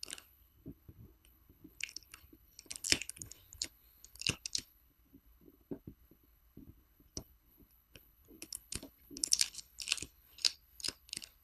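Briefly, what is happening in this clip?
Smartphone battery's adhesive pull pouch crackling and crinkling under the fingers as it is worked loose, with many small scattered clicks.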